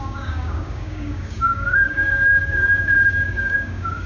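A single high whistled note that rises slightly at first and is then held steady for about two seconds, starting about one and a half seconds in.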